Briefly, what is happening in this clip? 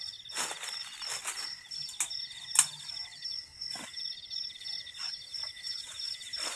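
Forest insects calling steadily.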